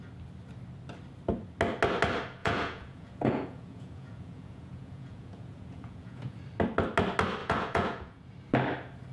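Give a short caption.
Bench chisel chopping into the wood of a cabinet door frame, cutting out a damaged section square.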